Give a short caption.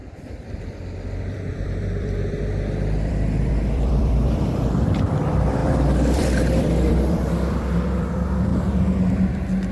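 Motor traffic on the road.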